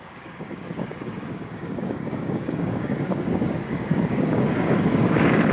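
Wind rushing over the microphone with a low rumble, fading in and growing steadily louder, with gusty crackling near the end.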